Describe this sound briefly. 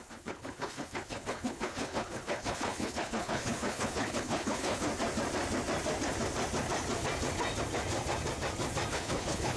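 A long steam-hauled train of coal hopper wagons rolling past, its wheels clattering over the rail joints in a fast, even rhythm.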